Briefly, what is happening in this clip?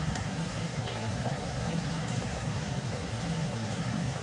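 Chili garlic sauce bubbling in hot oil in a stainless steel pot, stirred with a wooden spoon as the garlic browns. A steady simmering bubble with scattered small pops.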